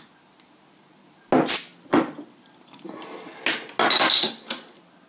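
Crown cap prised off a glass bottle of bottle-conditioned home-brew beer: a sharp metallic snap with a short hiss of escaping carbonation gas about a second in, then a click and, a couple of seconds later, a run of metallic clinks and rattles.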